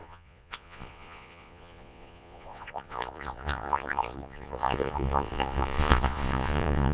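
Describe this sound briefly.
Ocean water close up.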